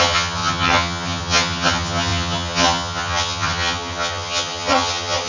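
Plastic wrapping crinkling and crackling as it is peeled off a rolled poster, in irregular sharp crackles.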